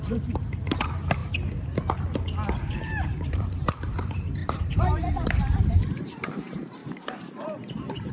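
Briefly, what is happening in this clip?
A pickleball rally: the sharp, irregular pops of paddles hitting the plastic ball, several in quick succession, with voices talking in the background.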